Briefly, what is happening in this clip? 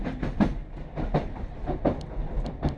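Class 156 Sprinter diesel multiple unit heard from inside the passenger saloon while running: a steady low drone from the underfloor diesel engine and running gear.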